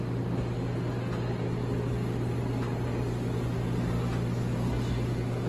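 Steady low mechanical hum with an even rushing hiss, the constant drone of a restaurant's running equipment such as ventilation and refrigeration.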